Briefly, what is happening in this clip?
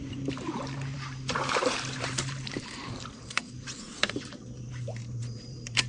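Kayak being paddled along a slow river.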